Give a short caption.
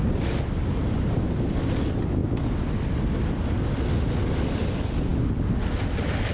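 Wind buffeting a head-mounted action camera's microphone as a snowboarder rides fast down a groomed run, with the board's edges scraping across packed snow in surges as it turns.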